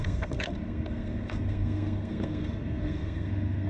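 Scattered light clicks and knocks of a flathead and fishing gear being handled on a kayak as the fish is laid on a measuring board, over a steady low hum.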